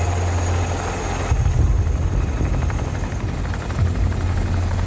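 Tigre attack helicopter in flight: steady rotor and engine noise with a deep rumble and a thin, high steady whine, the texture shifting slightly about one and a half seconds in.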